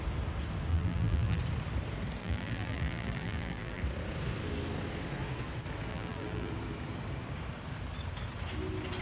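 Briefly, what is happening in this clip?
Street traffic noise with a steady low engine rumble from vehicles.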